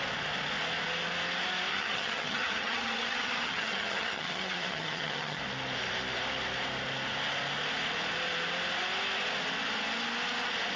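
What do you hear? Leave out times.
Outlaw stock car engine racing laps, heard from a camera mounted on the car.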